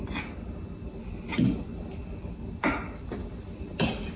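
A utensil clicking against a glass baking dish while a piece of frosted cake is cut and lifted out: about four short, sharp clicks roughly a second apart.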